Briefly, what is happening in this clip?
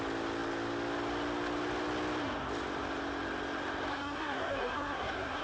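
Honda C70 with a racing-tuned, bored-up 120cc four-stroke single-cylinder engine, ridden hard and very loud.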